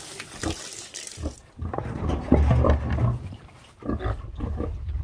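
A stream of water pouring onto rocks, which stops about one and a half seconds in. A pig then grunts low and repeatedly at the water trough.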